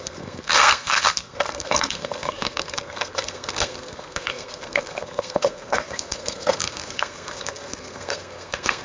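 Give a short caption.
Hand tools working on an engine.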